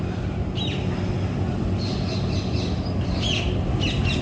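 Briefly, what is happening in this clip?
A few faint, short bird chirps over a steady low background hum.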